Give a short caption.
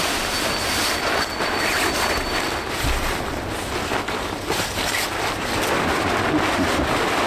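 Nylon hammock fabric and its cover rustling and crinkling as they are handled and pulled into place, with many small crackles.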